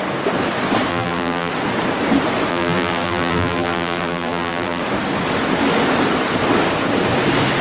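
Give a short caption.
Sea waves washing on a rocky shore, with wind buffeting the microphone in steady gusts.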